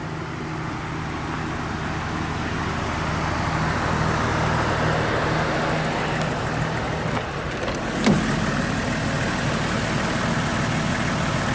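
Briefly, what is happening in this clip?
Toyota Coaster's 1HZ inline-six diesel idling steadily.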